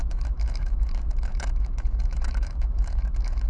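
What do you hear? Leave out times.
Car cabin noise heard from a dashboard camera while driving: a heavy low road rumble with frequent sharp clicks and rattles.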